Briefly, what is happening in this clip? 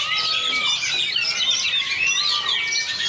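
Many caged oriental magpie-robins (kacer) singing at once: a dense, continuous tangle of fast chirps and warbles.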